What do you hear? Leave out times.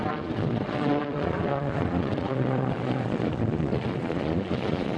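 Heavy wind buffeting the microphone.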